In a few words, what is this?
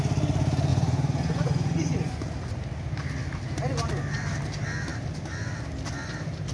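motorcycle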